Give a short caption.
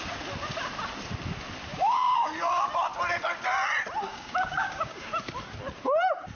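Several people splashing as they run through shallow, cold lake water.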